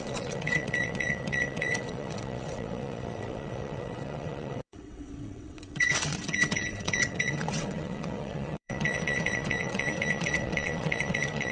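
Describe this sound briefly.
Microwave oven control panel beeping as its buttons are pressed to set the timer.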